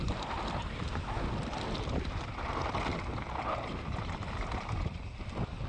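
Wind buffeting the microphone of a mountain bike ridden fast down a dry dirt and gravel trail, over a steady low rumble of tyres on the ground, with many small clicks and rattles from the bike over bumps and stones.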